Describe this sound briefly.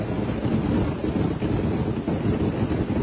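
Firecrackers and spark fountains going off in a dense, loud, unbroken crackle.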